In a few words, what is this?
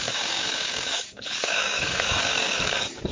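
angle grinder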